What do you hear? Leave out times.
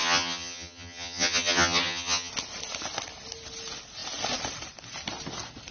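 Black plastic packaging being torn open and crumpled by hand, in irregular bursts of crinkling and ripping.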